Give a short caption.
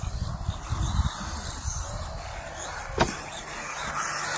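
Electric 1:10-scale radio-controlled rally car running through the course, its small motor and tyres giving a steady hiss.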